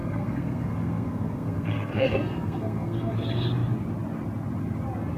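Scissors and fabric being handled as cloth is cut, heard as two faint short snips or rustles, about two and three and a half seconds in, over a steady low hum.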